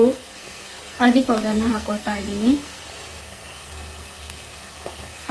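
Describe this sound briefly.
Sliced onions and green chillies frying in oil in a pan, a steady low sizzle. A voice speaks in three short phrases over it and is louder than the frying.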